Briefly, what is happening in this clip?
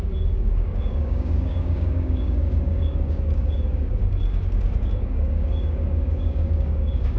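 Volvo B7TL double-deck bus's seven-litre six-cylinder diesel and drivetrain running under way, a steady low rumble heard inside the cabin.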